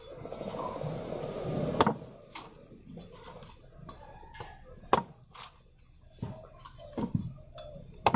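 A young coconut being chopped open: three sharp chops about three seconds apart, with lighter knocks and scrapes between them.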